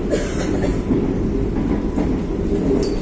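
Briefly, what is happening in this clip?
Madrid Metro train running, heard from inside the carriage.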